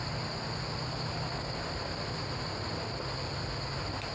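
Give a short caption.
Steady chorus of insects buzzing, one unbroken high-pitched band.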